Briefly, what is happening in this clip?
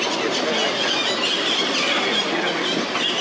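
Monkeys squealing: a string of short, high-pitched calls that bend down in pitch, repeated over a busy outdoor background.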